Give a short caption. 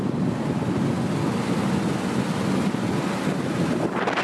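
Road and wind noise of a moving vehicle, recorded from inside it: a steady rumble and rush that swells louder several times.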